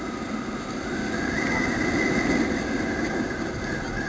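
Motorbike engine revving up as the rider accelerates, its pitch rising about a second in and the running noise loudest near the middle, over steady wind and road noise.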